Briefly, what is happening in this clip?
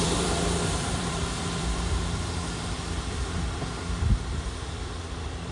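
Class 159 diesel multiple unit departing, its underfloor Cummins diesel engines running under power with a steady low hum and wheel-on-rail noise, fading evenly as the train pulls away.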